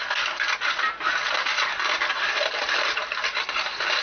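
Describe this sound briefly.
Aluminium foil lining an air fryer basket crinkling and rustling as it is peeled back and cut away with scissors, a dense run of small crackles.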